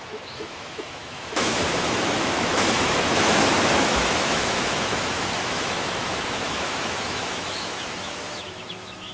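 Ocean wave crashing: a soft hiss, then about one and a half seconds in a loud rush of surf and spray breaks in suddenly, peaks a couple of seconds later and slowly dies away.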